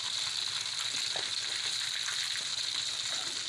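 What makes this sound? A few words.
frying food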